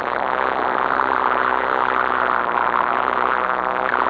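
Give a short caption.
RC car's motor running at a fairly steady pitch, heard muffled and distorted from inside a sealed action-camera housing.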